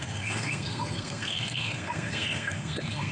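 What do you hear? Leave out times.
Small birds chirping outdoors: many short, high chirps and rising or falling chirrups.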